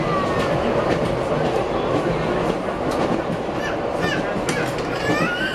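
Inside an ED9M electric multiple unit running at speed: a steady rumble of wheels and carriage, with scattered sharp clicks of wheels over rail joints.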